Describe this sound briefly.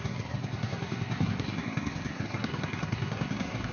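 Small single-cylinder engine of a walk-behind gas push mower running steadily with a fast, even chug.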